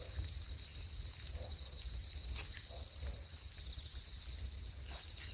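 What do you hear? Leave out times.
Insects chirping and trilling in high, steady tones, over a faint low rumble.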